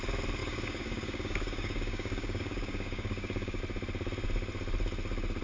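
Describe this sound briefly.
KTM 390 Duke's single-cylinder engine riding through the gears.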